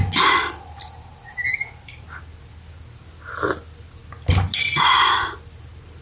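Two loud slurping sips from a mug, the first just after the start and the second about four and a half seconds later, each starting with a short low knock.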